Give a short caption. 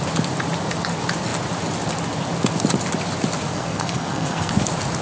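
Groundhog chewing grass up close.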